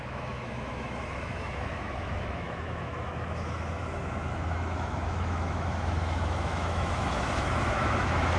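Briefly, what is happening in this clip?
Caterpillar diesel engine of a 1987 Ford 8000 water truck running as the truck drives.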